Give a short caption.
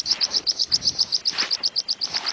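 A bird trilling.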